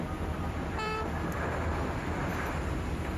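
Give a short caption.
Heavy diesel engines of mining machinery running steadily with a low drone: a crawler dozer pushing coal and a Cat 6020 hydraulic mining shovel loading a haul truck.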